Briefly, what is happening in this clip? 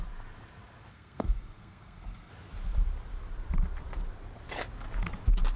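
Handling noise from a camera being picked up and carried: heavy low rumbling thumps on the microphone in several surges, with a few sharp clicks and knocks.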